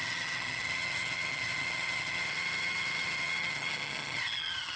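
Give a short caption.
Honda VTR1000F Firestorm's 996 cc 90-degree V-twin, just started from cold, idles through its original exhaust.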